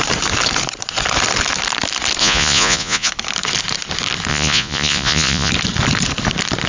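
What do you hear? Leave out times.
A clear plastic bag full of thick mung bean porridge squeezed and kneaded by hands close to the microphone.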